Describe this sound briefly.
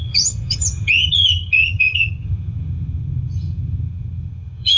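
Orange-headed thrush singing three phrases, each a quick run of clear whistled notes and slurred, falling notes ending in a short trill.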